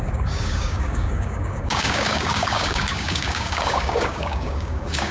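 Water splashing and trickling as a small dog wades into the shallow edge of a pool, starting about one and a half seconds in.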